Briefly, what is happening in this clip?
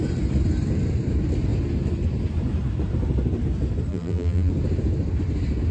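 A BNSF freight train's loaded coal cars roll past close by, making a steady, loud rumble of steel wheels on the rails.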